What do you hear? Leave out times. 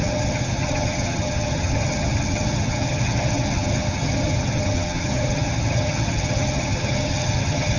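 Magnix magni500 all-electric motor driving the propeller of a DHC-2 Beaver floatplane as it moves on the water: a steady hum with several held tones over a heavy low rumble.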